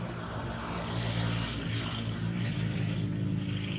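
A steady low motor drone, like an engine running, under a high insect buzz that swells a second or so in.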